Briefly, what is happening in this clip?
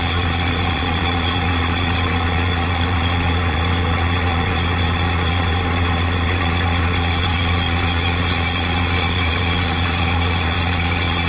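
ThyssenKrupp MS-10 hydraulic vibratory hammer running on a steel pipe pile, driving it into the ground with a steady, unbroken mechanical drone and a deep hum.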